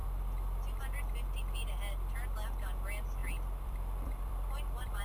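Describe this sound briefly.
The Detroit DD15 diesel of a 2016 Freightliner Cascadia idling steadily, heard from inside the cab. Indistinct voices come and go over it.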